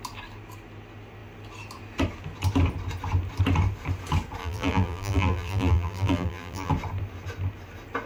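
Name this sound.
microscope stand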